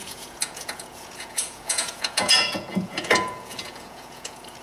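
Metal clinks and knocks as a front brake caliper bracket is worked into position over the rotor to line up its mounting bolts. Several sharp knocks come over about three seconds, one of them ringing briefly, then it goes quieter.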